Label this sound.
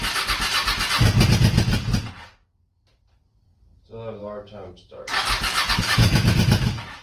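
motorcycle engine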